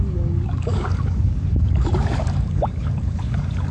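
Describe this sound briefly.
Water splashing and sloshing in several short bursts.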